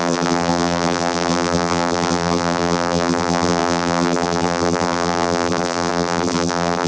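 Nonwoven needle-punching line running: the fibre opener's rollers and spiked lattice feeder make a loud, steady machine noise.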